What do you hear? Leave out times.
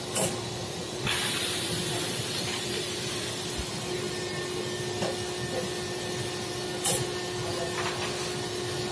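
Two-head airjet and vacuum bottle-cleaning machine running with a steady hiss of air and a faint hum while glass perfume bottles are held on its nozzles.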